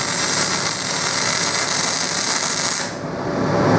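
Welding arc hissing and crackling steadily, cutting off suddenly about three seconds in as the weld is stopped.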